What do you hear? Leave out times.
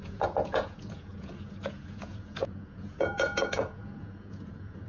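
Sharp clinks and taps on a glass mixing bowl.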